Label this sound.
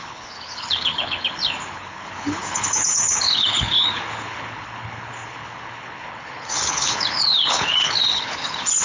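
bird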